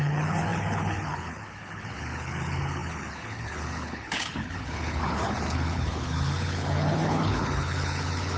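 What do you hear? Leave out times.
Ford F-150 pickup engine revving in repeated surges, rising and falling as the truck crawls up a rutted, rocky trail.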